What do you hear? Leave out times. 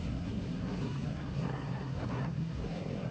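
Kawasaki Ninja 250 motorcycle engine running at road speed under heavy wind rush, its note shifting pitch a few times as the revs change.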